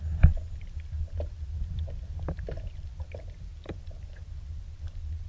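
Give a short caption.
Muffled underwater rumble picked up by a camera held below the surface.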